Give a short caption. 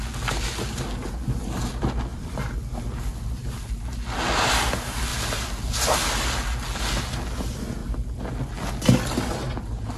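A sponge squeezed and kneaded by hand in a basin of thick detergent foam, making wet squelching and crackling of suds in repeated swells.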